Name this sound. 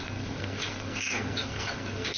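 ticking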